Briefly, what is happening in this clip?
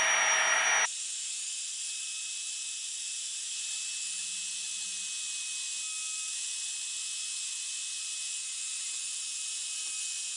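Flextail Tiny Pump, a miniature battery-powered air pump, running with a steady high whine as it inflates a sleeping pad.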